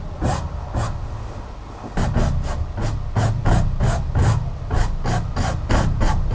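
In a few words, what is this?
paintbrush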